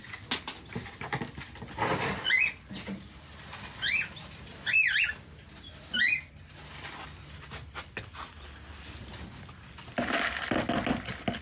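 Hand brush and dustpan scraping and sweeping straw across a concrete floor, loudest about ten seconds in. Before that comes a handful of short, high, rising squeaks.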